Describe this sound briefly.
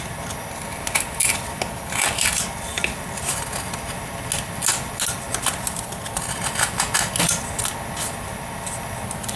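Whittling knife slicing chips from a hand-held block of wood.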